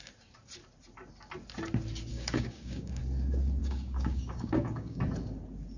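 Wheel brace with a locking-nut key being worked on a van's locking wheel nut while the wheel is still on the ground: a few sharp metal clicks and knocks, the loudest about two seconds in. A low drone runs through the middle.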